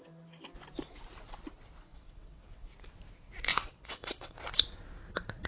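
Close-miked eating and table sounds: soft chewing of noodles, then a cluster of sharp clicks and clinks about three and a half seconds in as a soju bottle and shot glass are handled, with lighter ticks after.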